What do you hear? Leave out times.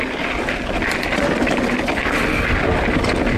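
Mountain bike rolling over a rough dirt trail.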